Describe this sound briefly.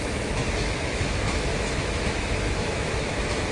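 Indian Railways passenger coaches rolling past at speed.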